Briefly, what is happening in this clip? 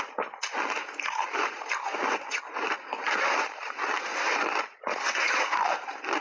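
Shaved ice being chewed close to a clip-on microphone: rapid, dense crunching and crackling, with a few brief pauses between mouthfuls.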